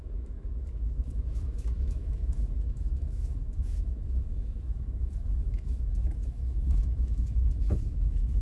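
Steady low rumble of a car driving slowly over a rough concrete road, heard from inside the cabin, with scattered small clicks and rattles.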